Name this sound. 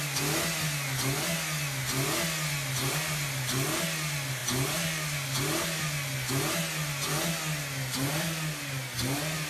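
car engine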